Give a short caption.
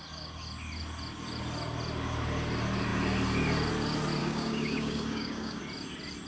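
Insects chirping in a steady pulsing rhythm, with a few short bird chirps.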